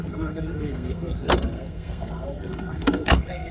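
A car door is shut with a sharp knock about a second in, then two more quick knocks close together near the end, over men's voices in the background.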